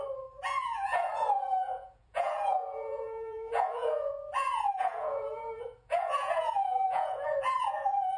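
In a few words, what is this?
dog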